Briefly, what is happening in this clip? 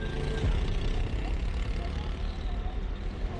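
Road traffic: a steady low rumble of vehicles running on the street.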